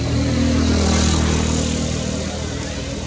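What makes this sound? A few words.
engine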